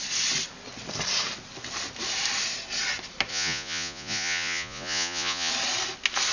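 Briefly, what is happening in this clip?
A hand and a cloth rubbing over freshly glued paper, smoothing it flat onto the album cover in a run of irregular brushing strokes.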